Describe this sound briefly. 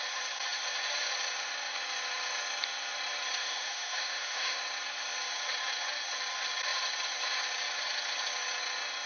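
Electric motor of a bench-mounted horizontal drill chuck running steadily while a 12 mm bit bores mortises in wood.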